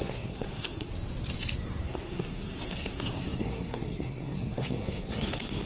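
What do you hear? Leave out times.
Footsteps and scattered snaps and crackles of dry leaves and twigs underfoot in forest litter.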